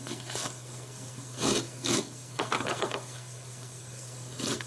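Ripe jackfruit being cut against an upright blade fixed in a wooden block: several short cutting sounds, with a quick run of clicks about two and a half seconds in.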